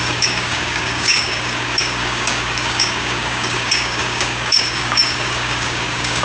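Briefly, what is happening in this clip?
Tablet/capsule counting machine running: a steady low motor hum with irregular sharp glassy clinks from the glass bottles being moved along the conveyor and filled.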